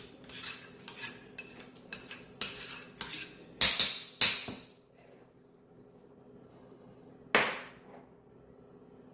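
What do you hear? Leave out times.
A metal utensil clinking and scraping against a glass mixing bowl while egg salad is stirred.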